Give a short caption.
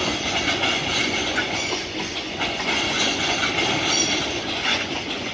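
A container freight train hauled by a JR Freight EF510 electric locomotive rolls past, its wheels rumbling and clattering over the rails.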